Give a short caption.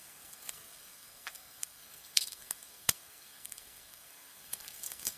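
Scattered light clicks and knocks of steel rake parts being handled and fitted by hand.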